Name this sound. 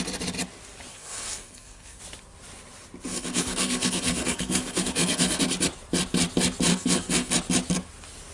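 sanding block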